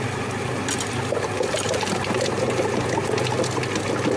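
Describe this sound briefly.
Motor-driven paddle mixer running steadily as it churns thick henna paste in a drum, a constant machine hum.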